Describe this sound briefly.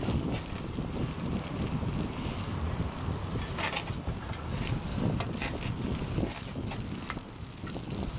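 Bicycle ridden along a paved path, with wind buffeting the microphone and the bike's squeaky frame and parts clicking and rattling irregularly.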